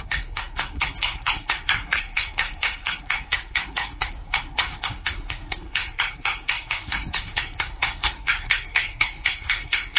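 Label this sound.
screen scratching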